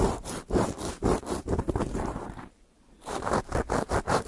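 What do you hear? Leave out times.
Close-miked cotton swab scratching and rubbing over the grille of a Zoom H6's XY microphone capsule in quick scratchy strokes, with two short pauses.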